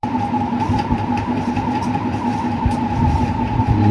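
Continuous hissing with a steady high-pitched whine in it: electrical noise in the recording, which the owner blames on his modified microphone and means to have repaired. A few faint low thumps sit under it.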